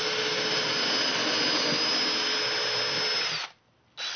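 A DeWalt cordless drill spins a stepped pocket-hole bit through a board held in a Kreg K5 pocket-hole jig. The motor runs at a steady speed with a steady whine, stops suddenly about three and a half seconds in, and then gives a short second burst near the end.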